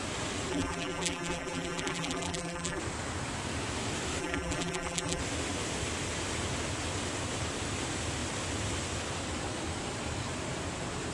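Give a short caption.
Fast river water rushing over rocks in a steady, even wash of noise.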